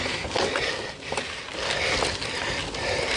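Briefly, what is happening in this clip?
Mountain bike climbing a steep dirt road: tyres crunching over loose dirt and gravel, with scattered sharp clicks and knocks from the bike.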